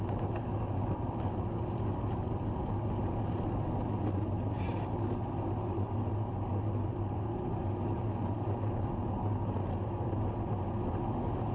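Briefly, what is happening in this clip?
Steady rush of wind and road noise on a handlebar-mounted camera's microphone on a moving road bike, mixed with the running of cars in traffic alongside.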